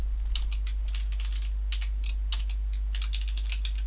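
Typing on a computer keyboard: a run of quick, irregular key clicks. A steady low hum runs underneath.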